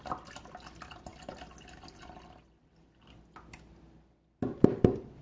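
Chicken bone broth pouring from a carton into a slow cooker, a steady splashing stream for about three seconds that then stops. A few sharp knocks near the end.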